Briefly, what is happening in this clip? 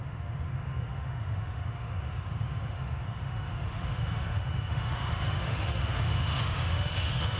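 Boeing 757 airliner's twin jet engines at takeoff thrust.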